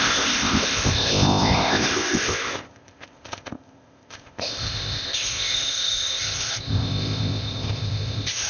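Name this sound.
power saw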